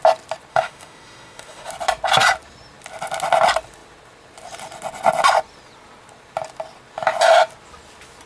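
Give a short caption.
Chef's knife slicing and trimming raw chicken thigh on a wooden cutting board: short, irregular scraping strokes of the blade through the meat and against the board.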